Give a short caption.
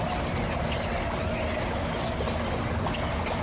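Steady ambient background hiss with faint, short high chirps scattered through it.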